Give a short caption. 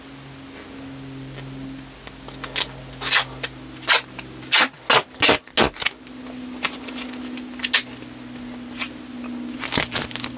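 Hands handling objects on a hard tabletop: scattered clicks, knocks and scrapes as things are picked up and set down.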